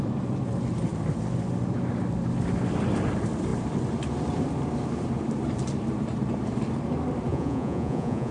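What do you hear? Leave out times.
Studebaker M29 Weasel tracked vehicle's six-cylinder flathead engine running steadily, with a few sharp clicks over it.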